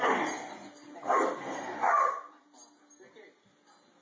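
Great Dane barking: three loud woofs in the first two and a half seconds, then quiet.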